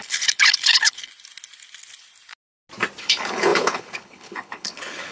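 Clicks, scrapes and knocks of the plastic RC car body and small parts being handled and turned over on a workbench, with a short scraping sound in the first second.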